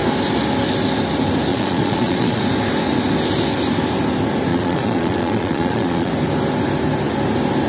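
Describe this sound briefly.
Steady mechanical drone of a motor-driven water pump together with the hiss of a high-pressure water jet from a hose spraying onto a wet rug and tiled floor.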